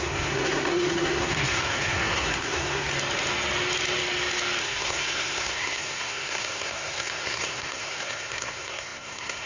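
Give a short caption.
KATO N-gauge model electric train running on the layout track: a motor whine that wavers and drifts slowly in pitch, over a rolling rumble of wheels on rail.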